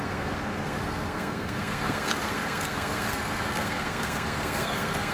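Steady low rumbling outdoor background noise on the pier, with a few faint clicks.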